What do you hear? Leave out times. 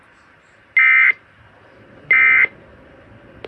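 Sage EAS ENDEC sending out an Emergency Alert System test. It plays two shrill warbling data bursts of the SAME header.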